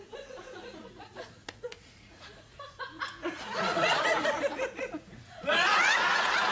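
Audience laughter, rising from about three and a half seconds in and breaking into a much louder burst of laughter about five and a half seconds in.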